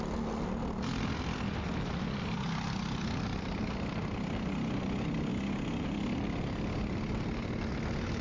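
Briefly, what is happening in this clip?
Briggs & Stratton LO206 single-cylinder four-stroke kart engines running hard in a racing pack, the engine note rising and falling with speed, under heavy wind rush on an onboard camera.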